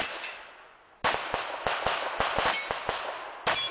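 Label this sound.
revolver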